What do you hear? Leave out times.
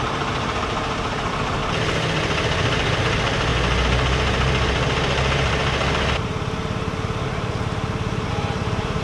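Outdoor street ambience dominated by steady vehicle engine noise, like idling and passing traffic. It is louder.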